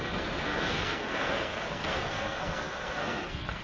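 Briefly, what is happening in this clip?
Wind rushing and buffeting over an action camera's microphone on a moving skier, with the hiss of skis on groomed snow.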